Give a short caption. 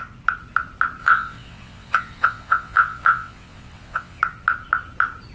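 Carved wooden frog guiro scraped with its stick along the ridged back, giving short rasping croaks: rapid clicks that ring at one hollow pitch.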